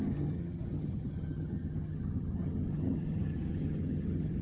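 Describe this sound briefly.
Can-Am ATV engine running while riding.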